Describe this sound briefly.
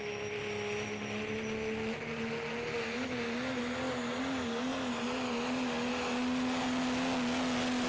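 Pro stock diesel pulling truck, a Dodge Ram, running flat out while dragging a weight-transfer sled.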